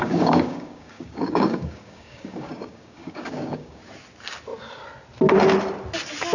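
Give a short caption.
Hearth stones knocking and clattering as they are handled and lifted out of a plastic tub: a series of separate knocks.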